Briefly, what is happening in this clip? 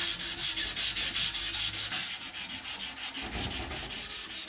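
Abrasive paper rubbed by hand in quick back-and-forth strokes along a steel cleaver blade.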